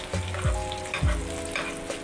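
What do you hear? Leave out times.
Butter foaming and sizzling around a strip loin steak in a nonstick frying pan while it is spoon-basted, with the metal spoon clicking and scraping against the pan again and again.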